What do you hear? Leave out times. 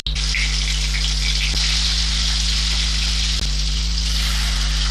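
Food frying in hot oil in a wok: a steady sizzle, first with pieces of rui (rohu) fish, later with tomatoes and a mustard-poppy paste being stirred with a spatula. A steady low hum runs underneath, and the sizzle drops out briefly a few times where the clips change.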